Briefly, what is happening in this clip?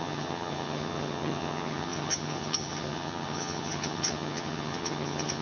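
Light metallic clicks and clinks over a steady workshop hum.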